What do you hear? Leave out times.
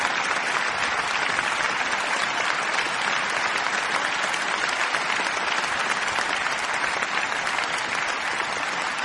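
A parrot sings briefly.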